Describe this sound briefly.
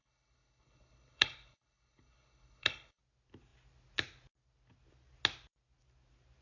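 Diamond painting pen pressing resin drills onto the adhesive canvas.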